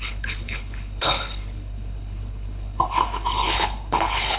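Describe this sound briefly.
A metal spoon clinks and scrapes against a ceramic bowl and the condensed milk tin while condensed milk is poured and stirred into beaten eggs.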